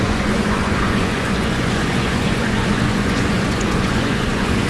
Silent Valley tunnel
Water Drops recording
Newry and Mourne, UK, 25 April 2010